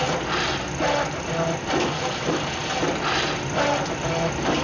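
DigiFlex ProCut EZ semi-rotary label die-cutting and laminating machine running, its servo-driven cycle repeating a little more than once a second as the label web feeds through and rewinds.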